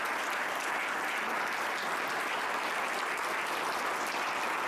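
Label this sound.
applause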